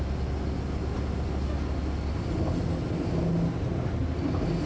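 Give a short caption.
Caterpillar C13 ACERT diesel engine of a 2009 NABI 40-SFW transit bus running as the bus drives, heard from inside the cabin as a steady low rumble whose strength rises and falls with the engine's load.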